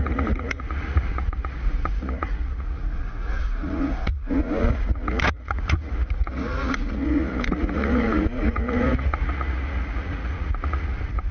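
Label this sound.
dirt bike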